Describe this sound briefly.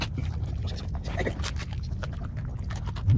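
A dog chewing and crunching on food, with many small sharp clicks and crunches.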